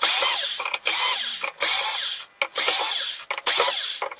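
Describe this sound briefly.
Power drill-driver backing out the screws of a metal lid one after another.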